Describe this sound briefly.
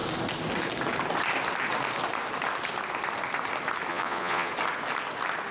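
An audience applauding.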